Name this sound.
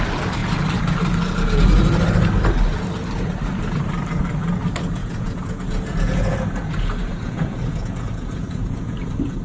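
outboard motor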